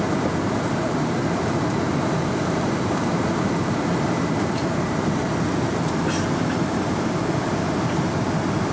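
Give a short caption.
Steady cabin noise inside a Boeing 747 on its descent: engine and airflow rumble heard through the fuselage.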